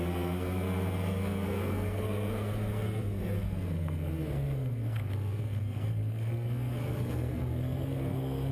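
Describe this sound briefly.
Euro Rod oval racing car's engine heard from inside the car, running hard under racing load.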